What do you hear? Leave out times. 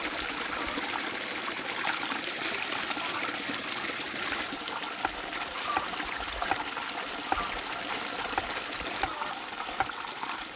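Water running and trickling steadily, with short sharp sounds scattered over it.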